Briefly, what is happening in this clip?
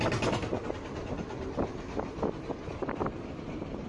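A wooden river boat's engine running with a rhythmic chugging.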